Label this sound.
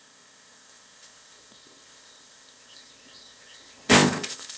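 broken glass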